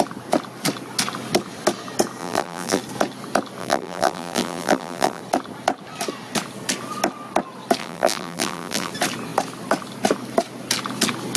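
Wooden pestle pounding a moist kroeung spice paste of lemongrass, chili and garlic in a wooden mortar: steady, evenly spaced thuds, about three a second.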